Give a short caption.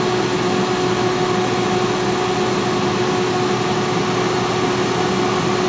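T-fal electric air fryer running: a steady fan whir with a constant low hum note.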